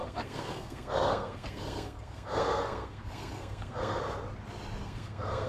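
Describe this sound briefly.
A mountain biker breathing hard from the effort of riding.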